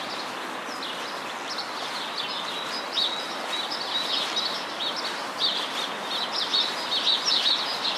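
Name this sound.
birds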